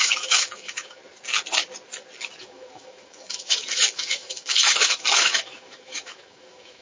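Foil football trading-card pack wrappers being crinkled and torn open by hand, heard as faint scattered crackles and rustles with a louder run of crinkling about four and a half seconds in.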